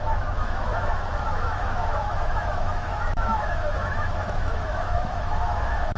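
Crowd noise from a football broadcast played through a television speaker: a thin, boxy wash of many overlapping voices with a low hum underneath.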